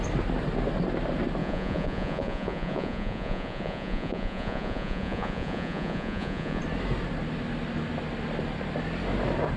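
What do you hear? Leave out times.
Jeep Wrangler JL driving slowly over a rocky dirt trail: a steady low engine hum under light load, with tyres on gravel and scattered knocks and clicks from stones and the suspension.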